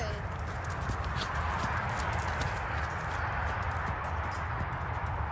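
A ridden horse's hoofbeats on soft sand footing: dull, muffled thuds of a steady gait, heard over a constant low noise.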